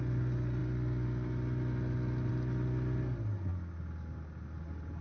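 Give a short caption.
Boat engine running under way.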